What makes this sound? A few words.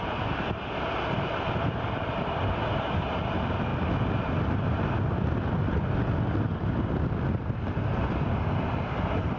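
freight train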